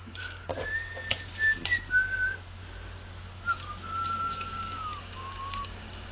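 Soft whistling of a short wandering tune, with a few light clicks from the small plastic toy vacuum being handled.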